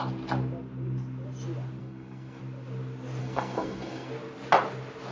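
Several sharp knocks and clatters, the loudest about four and a half seconds in, over a steady low hum.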